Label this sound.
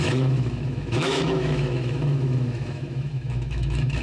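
car engine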